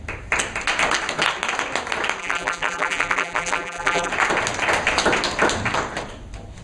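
Audience applauding, with a few loud claps close by standing out from the rest. The applause starts half a second in and breaks off suddenly near the end.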